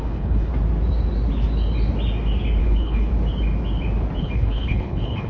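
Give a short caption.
Steady low rumble of station ambience.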